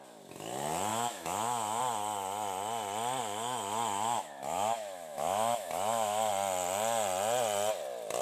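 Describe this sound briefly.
STIHL two-stroke chainsaw running under load as it cuts through a coconut palm trunk, its engine note wavering up and down as the chain bites. There are several brief breaks.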